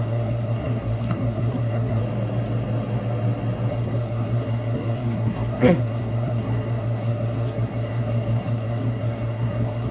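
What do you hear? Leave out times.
Steady low hum of room tone.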